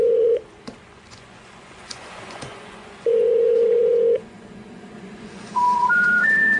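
Telephone tones: two long ringing tones about three seconds apart, then three short beeps rising in pitch, the special information tone that marks a call that cannot be completed. Faint handling of a cardboard box is heard between the tones.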